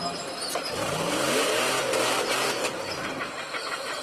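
Off-road 4x4 race vehicle's engine revving hard under load as it climbs a dirt mound, rising in pitch about a second in. A few sharp knocks come around the middle.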